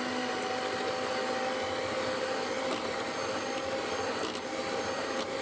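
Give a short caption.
Electric hand mixer switching on and running steadily, a motor whine with the whisk beaters whipping cream and powdered sugar in a stainless steel bowl.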